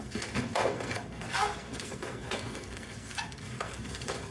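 Long latex modelling balloon being knotted and twisted by hand: short rubber squeaks and rubs, roughly one a second.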